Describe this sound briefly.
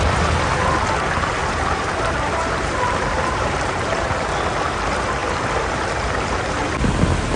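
Heavy rain pouring down onto a flooded road, a steady hiss of rain striking the water-covered surface.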